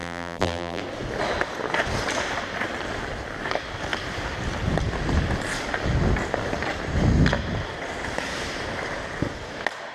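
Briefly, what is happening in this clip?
Ice skate blades scraping and carving on the ice, picked up close on a helmet-mounted camera mic, with a few sharp stick-and-puck clacks.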